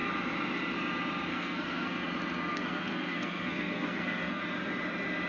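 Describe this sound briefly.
A Lionel Legacy O-gauge model freight train rolling past on three-rail track: a steady running rumble of wheels and motors with a thin steady whine, fading slightly as the train moves away.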